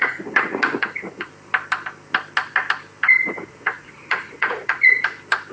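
Writing on a board: a quick, irregular run of short scratching strokes, about four or five a second, with two brief high squeaks.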